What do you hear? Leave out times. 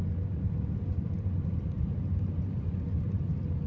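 Jet airliner cabin noise on final approach with flaps extended.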